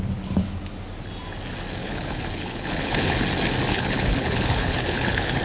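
Two sharp knocks in quick succession, then a steady rushing noise that swells in over a second or so and holds.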